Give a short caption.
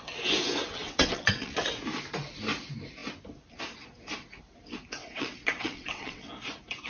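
A person chewing mouthfuls of crunchy Cap'n Crunch's Crunch Berries cereal in milk, with a spoon scooping through the milk and now and then clicking against the glass bowl.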